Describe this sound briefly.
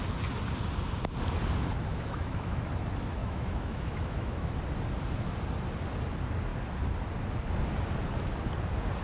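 Wind rumbling on the microphone over the wash of small waves lapping against shoreline rocks, steady throughout.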